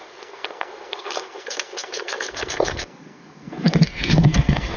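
Rapid clicking and scraping as a wrench works a seat-mounting bolt down by the floor carpet, with the clicks coming in quick, even runs. About four seconds in, louder bumps and rubbing follow as the seat is handled.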